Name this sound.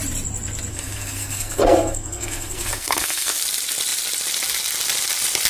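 chip packet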